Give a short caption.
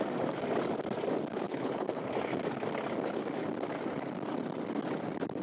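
Class 37 diesel-electric locomotive D6700, its English Electric V12 engine working under load as it hauls the train, heard from the coach behind with rushing air and wheel noise.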